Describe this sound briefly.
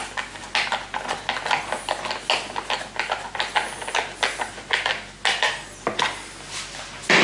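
Hard plastic mower housing parts being handled and fitted together by hand: a quick run of small clicks and knocks.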